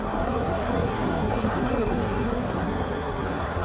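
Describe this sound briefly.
Cockpit noise inside a Boeing F/A-18E/F Super Hornet in flight: a steady, loud wash of jet engine and airflow noise with a strong low drone and a few faint, steady high whines. It holds even throughout, with no change in power.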